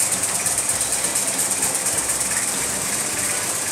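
Boat engine running steadily on the canal, with a constant hiss over a low hum.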